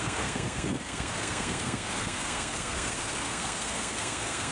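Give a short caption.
A steady loud hiss runs throughout while an R160A-1 subway train approaches on elevated track.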